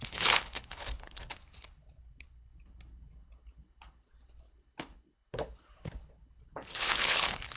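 Foil trading-card pack wrapper crinkling and tearing open, then small clicks as the cards are handled. Near the end a louder stretch of rustling noise.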